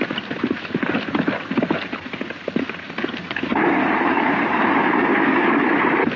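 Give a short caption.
Sustained film gunfire: many shots in quick succession through a continuous crackle, on an old 1930s soundtrack.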